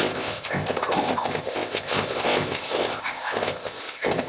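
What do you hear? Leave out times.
Chickens clucking and chirping, with short call-like sounds among a busy background.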